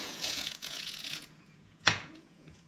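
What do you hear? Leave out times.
Double-sided tape being peeled off the bottom track of a pleated caravan blind.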